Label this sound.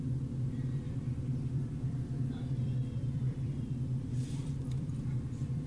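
hum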